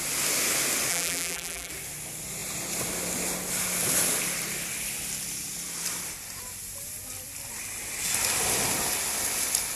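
Small surf washing up over a pebbly sand beach and draining back, swelling in three waves about four seconds apart. A couple of sharp clicks stand out from the wash.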